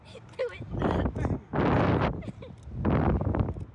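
Riders on a Slingshot reverse-bungee ride laughing while wind rushes over the onboard camera's microphone, in three loud gusts about a second apart as the capsule bounces.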